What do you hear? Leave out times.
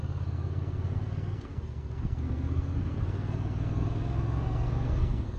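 Yamaha FZ-07's parallel-twin engine running under way, its pitch climbing and falling several times as the bike accelerates and eases off, over road noise.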